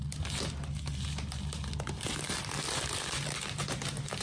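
Clear plastic zip-lock bags full of round resin diamond-painting drills crinkling as they are handled and turned over: irregular crackles that get busier and louder about halfway through.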